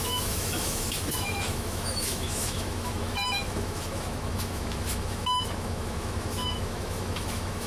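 Mercedes-Benz Citaro city bus's diesel engine idling at a stop with a steady low hum, while the fare card reader by the door gives about five short beeps as passengers tap their cards on boarding. The loudest beep comes a little past the middle.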